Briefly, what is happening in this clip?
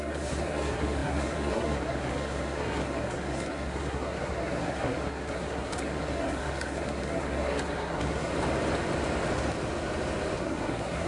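Steady engine and road noise inside a moving car at highway speed, with a low hum and a few scattered clicks.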